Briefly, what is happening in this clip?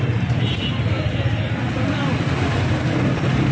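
Steady street traffic noise from cars and motorcycles running close by, mixed with the voices of people on the street.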